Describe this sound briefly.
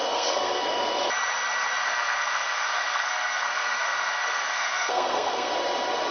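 Abrasive blasting in a blast cabinet: a steady, loud hiss of compressed air and grit from the nozzle striking sheet-metal parts as old paint and rust are stripped to bare metal. Its tone shifts abruptly a few times.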